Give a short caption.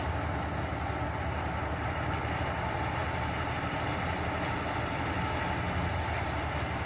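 Tractor-powered wheat thresher running steadily at working speed: the tractor engine and the threshing drum make one continuous machine sound.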